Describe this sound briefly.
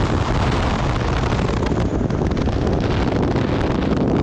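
Honda CRF450RL's single-cylinder four-stroke engine running hard under load, with wind noise on the helmet microphone.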